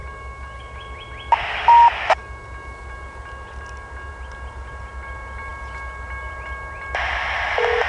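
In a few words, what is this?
train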